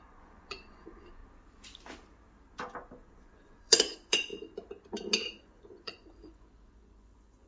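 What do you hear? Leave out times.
Metal spoon clinking and scraping against the inside of a glass sauce jar, a long run of separate sharp clinks.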